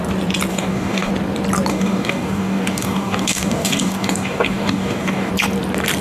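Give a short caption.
Close-miked chewing and mouth sounds of someone eating soft puri and paneer in gravy.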